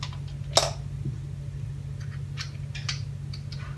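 Small metal LED flashlight being put back together: one sharp click about a second in as the lithium-ion battery goes into the body, then a run of light clicks and scrapes as the parts are fitted and screwed together. A low steady hum runs underneath.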